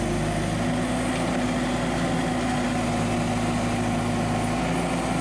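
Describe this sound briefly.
Bobcat T300 compact track loader's diesel engine running steadily while the machine drives and lowers its bucket, its note stepping up and down several times as engine speed changes.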